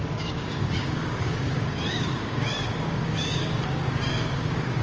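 Baby macaques giving a series of short, high-pitched, arched squeals, one every half-second to second, while they play and wrestle.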